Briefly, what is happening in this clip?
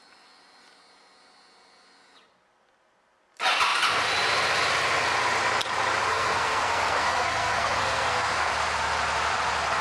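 Suzuki SV650's 645 cc V-twin being started.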